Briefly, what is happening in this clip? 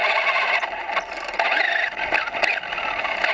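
Radio-controlled car heard from a camera mounted on its own chassis: a steady hum with a high tone while it sits still.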